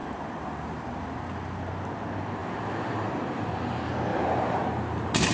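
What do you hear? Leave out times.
Car burning fully involved.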